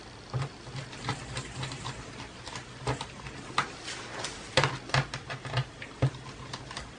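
Irregular small clicks and taps of hands handling the parts inside an open Dell Latitude E5550 laptop's underside, busiest and loudest a little past the middle and dying away about six seconds in.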